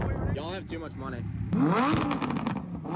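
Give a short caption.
A small mini truck's engine running as it drives over a collapsed metal tent frame, with the frame scraping and clattering under its wheels. People's voices follow later.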